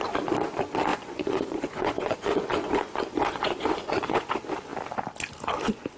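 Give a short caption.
Close-up biting and chewing of a crispy fried chicken drumstick coated in spicy sauce.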